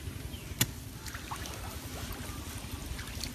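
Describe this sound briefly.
Hoe digging into wet, muddy ground: a few short sharp knocks.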